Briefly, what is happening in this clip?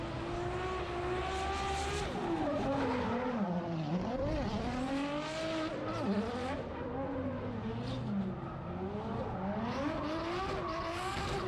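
Drift car's engine revving hard, its pitch climbing and dropping again and again as the throttle is worked, with tyre squeal and skidding as the car slides sideways through the corner.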